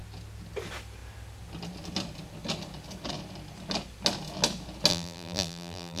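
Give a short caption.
A smooth steel linear rod rolled back and forth by hand across mirror glass.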